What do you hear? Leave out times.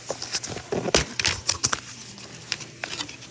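Plastic DVD case being handled and opened and the disc taken out: a string of sharp clicks and snaps.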